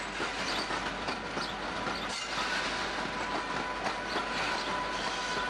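Electric-locomotive-hauled train of British Rail coaches rolling slowly past over pointwork, the wheels clicking irregularly over rail joints. A thin, steady wheel squeal joins about two seconds in.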